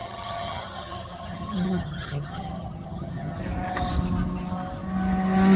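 Volkswagen Polo GTI R5 rally car's turbocharged four-cylinder engine approaching and growing steadily louder. The revs dip briefly about one and a half seconds in, then pick up again and hold high as it nears.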